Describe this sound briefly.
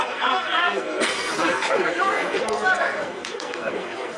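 Several people talking at once, overlapping chatter of spectators by the pitch.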